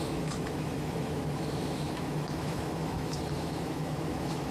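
A handful of faint, scattered clicks as a plastic marinade injector is pushed into a pork roast and worked, over a steady low hum.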